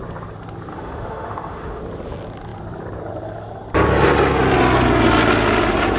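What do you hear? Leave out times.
Goodyear FG-1D Corsair's 18-cylinder R-2800 radial engine and propeller droning in flight.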